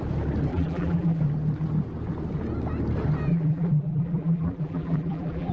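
Personal watercraft (WaveRunner) engine running at low speed, a steady hum that dips briefly a little over one and a half seconds in and then picks up again, with water splashing and wind on the microphone.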